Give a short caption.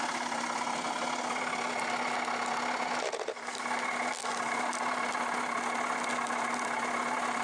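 Johnson 25 hp outboard motor idling steadily at an even pitch.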